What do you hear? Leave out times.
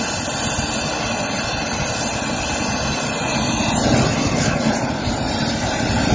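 Pump driving a hydraulic puller, running steadily with a hissing, rushing noise.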